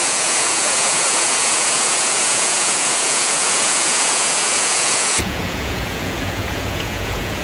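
Water rushing steadily under the ice of a frozen waterfall. About five seconds in, it cuts to the quieter flow of an open creek with a low rumble underneath.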